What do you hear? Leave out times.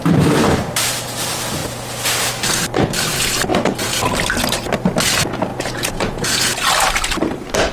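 Kitchen handling sounds: dry soybeans and loose tea poured through a plastic funnel into glass jars, with clinks of glass. Later, water running and containers handled at a stainless steel sink.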